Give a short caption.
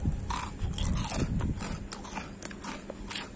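A person chewing a crunchy snack close to the microphone.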